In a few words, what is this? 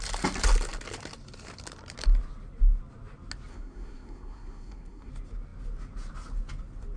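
card pack wrapper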